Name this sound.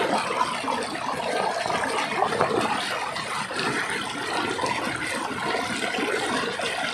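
stream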